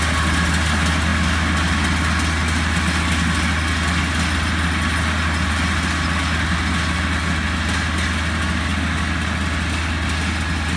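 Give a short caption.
Tractor engine running steadily while powering a five-belt sesame reaper through the crop. It grows gradually fainter as the tractor moves away.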